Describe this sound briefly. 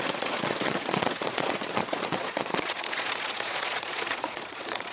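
Heavy rain falling steadily, with a few sharp clicks.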